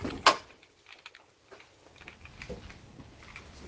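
Two sharp clacks about half a second apart as a wooden fence gate is unlatched and swung open, then faint footsteps.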